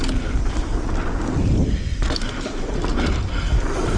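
Mountain bike being ridden through a dirt jump line: tyres rumbling on the dirt and wind buffeting the microphone, with a few sharp clatters from the bike, a pair just past two seconds in.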